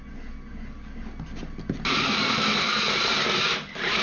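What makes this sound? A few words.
RC robot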